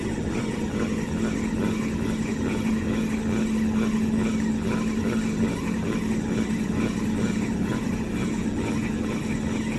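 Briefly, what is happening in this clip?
Motorized banca's engine running with a steady drone.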